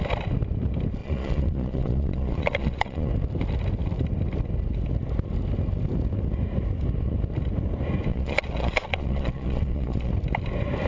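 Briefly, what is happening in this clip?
Fat-tyre mountain bike riding fast down a rough dirt trail, heard through a bike-mounted camera: a steady rolling rumble of tyres on dirt and rock, with frequent knocks and clatter from the bumps.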